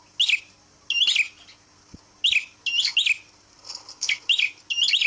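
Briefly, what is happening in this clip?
A prenjak (prinia) calling over and over.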